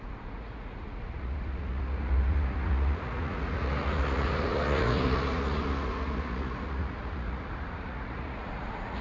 Mingshui Rd., Taipei City - At the intersection
Traffic Sound, Sunny mild weather
Please turn up the volume
Binaural recordings, Zoom H4n+ Soundman OKM II